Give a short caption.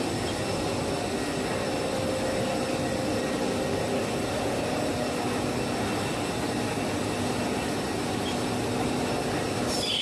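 WT65/65/100/65/65-2400 five-screw, seven-layer cast stretch film line running: a steady machine hum with a few held tones from the rollers and winding station.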